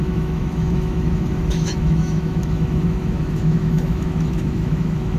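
Jet airliner's engines heard from inside the cabin while it taxis: a steady low rumble with a constant hum.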